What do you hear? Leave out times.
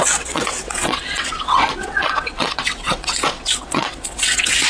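Freezer frost crunching close to a clip-on microphone: a dense run of short, crisp crunches as it is chewed, broken by several longer, louder scrunches as the frost is dug out and packed in a gloved hand.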